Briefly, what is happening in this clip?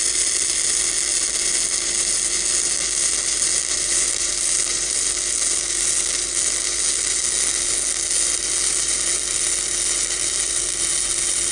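MIG welding arc from a Lucky Star MIG 285L inverter welder laying a continuous bead on steel, a steady crackling sizzle from the wire feeding into the weld pool, with a faint steady hum under it. This is a test run of the weld's penetration.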